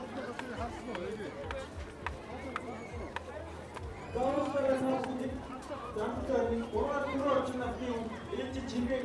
National amusement park, Ulaanbaatar, Mongolei - stairs in the amusementparc
children's day, opening of the amusement park, stairs from the cafe the entrance in the parc
Border Ulan Bator - Töv, Монгол улс, 1 June